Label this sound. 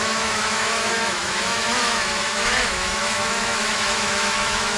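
drone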